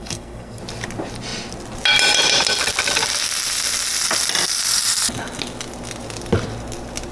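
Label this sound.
frying pan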